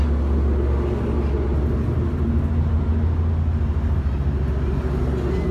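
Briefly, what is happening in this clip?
Steady low mechanical rumble.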